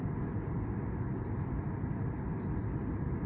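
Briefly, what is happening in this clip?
Steady cabin noise inside a jet airliner during its descent: an even low rumble of engines and airflow with a faint steady hum above it.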